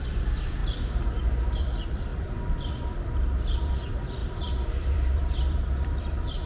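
Small birds chirping in short, high, slightly falling chirps, irregularly about twice a second, over a steady low rumble.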